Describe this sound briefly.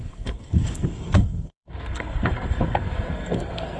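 Ambient noise aboard a small fishing boat at sea: a steady wash of water and wind, with scattered knocks and clicks from the deck.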